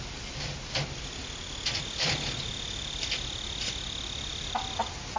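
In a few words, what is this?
bobcat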